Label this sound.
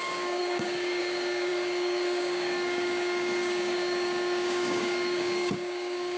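sandblaster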